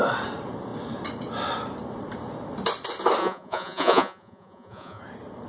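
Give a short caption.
Metal dumbbells clinking during a set.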